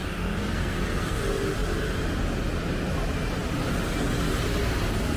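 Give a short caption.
Steady road traffic on a busy city street.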